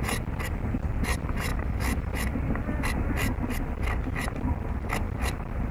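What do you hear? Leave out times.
Large machete-style knife slicing a carrot held in the hand.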